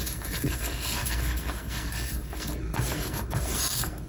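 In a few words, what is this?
paper rustling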